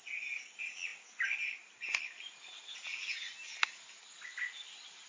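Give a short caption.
Steady high-pitched insect trill of forest crickets.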